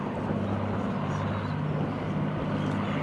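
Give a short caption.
Avro Lancaster bomber in flight, its four Rolls-Royce Merlin piston engines making a steady low drone.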